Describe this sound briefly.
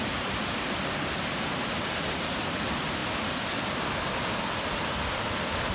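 Waterfall.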